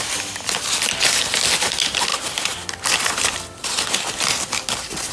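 Fabric pouch rustling and crinkling as hands push soft toy pieces into it: an irregular run of short scratchy rustles.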